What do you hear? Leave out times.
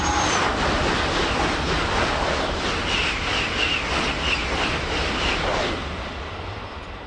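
Shinkansen bullet train passing at high speed.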